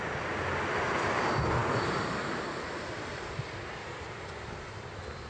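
A vehicle passing, its noise swelling about a second in and then slowly fading away. A few low thumps at the start, from wind on the microphone.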